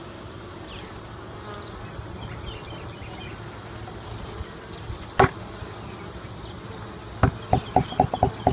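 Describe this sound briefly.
Honey bees buzzing at an open hive.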